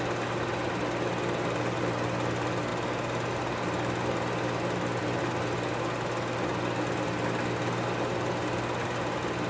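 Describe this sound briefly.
Film projector running: a steady mechanical whir with a rapid, even clatter and a constant low hum.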